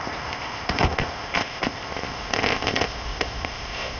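Poodle puppy giving a string of short, sharp high yips, about eight of them in the first three and a half seconds, the loudest around one and a half seconds in.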